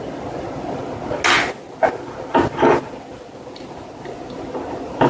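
Small clicks and knocks from handling a mini quadcopter's carbon-fibre frame and wiring on a wooden table. One sharper knock comes about one and a half seconds in, a few lighter clicks follow within the next second and a half, and one more comes near the end.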